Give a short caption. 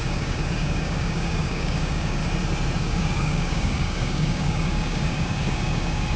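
Steady low rumble inside a vehicle's cabin, slowly growing a little louder.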